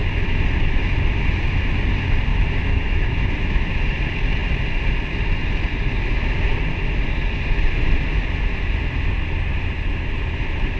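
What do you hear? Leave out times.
Motorcycle running steadily at road speed, its engine and the wind rush mixed into an even noise, picked up by a helmet-mounted camera.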